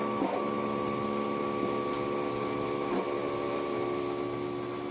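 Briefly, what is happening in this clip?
Monoprice Select Plus 3D printer running a print.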